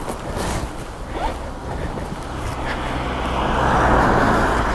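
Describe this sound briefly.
A van passing on a road.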